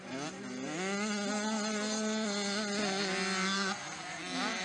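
Small two-stroke mini motocross bike engine revving hard. It climbs in pitch in the first second and holds at high revs for about three seconds, then drops off about four seconds in and begins climbing again near the end.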